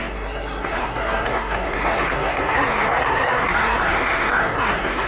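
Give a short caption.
Audience applause.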